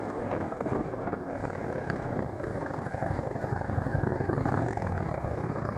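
Motorcycle engine running steadily at low speed, its firing pulses plain.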